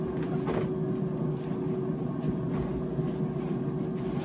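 Air fryer running: a steady fan hum with one constant tone, with a couple of faint light clatters about half a second in and near the end.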